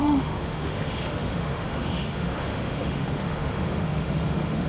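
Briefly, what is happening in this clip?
Riverside ambience with a steady low background and scattered short faint chirps.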